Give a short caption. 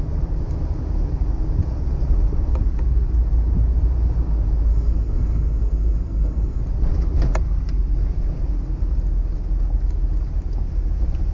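Jeep Wrangler TJ's 4.0-litre inline-six running as the Jeep drives slowly along a street, heard from inside the cabin as a loud low rumble of engine and road noise.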